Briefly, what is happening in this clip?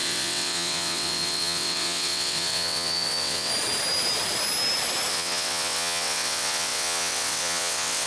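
Lockheed L-1011 TriStar auxiliary power unit, an ST6L-73 twin-shaft gas turbine derived from the Pratt & Whitney PT6, running loud and steady with a dense rushing noise and a high whine.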